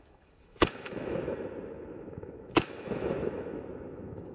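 Two shotgun shots about two seconds apart, fired at a flying mallard, each followed by a lingering rumble.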